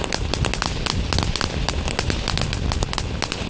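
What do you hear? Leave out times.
Fengshui Cascade firework going off.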